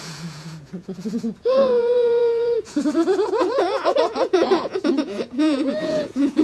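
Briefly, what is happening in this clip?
Laughter and playful voices.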